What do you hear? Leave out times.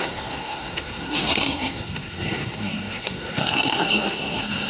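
Warthog squealing in distress as lions catch it.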